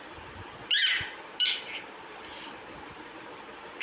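A toddler's high-pitched excited squeals: four short shrieks, the last one near the end the longest and loudest.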